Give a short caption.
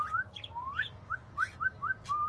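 Lutino cockatiel whistling.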